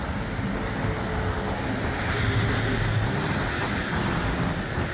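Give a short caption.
Steady mixed vehicle rumble of passing traffic, with wind noise over it.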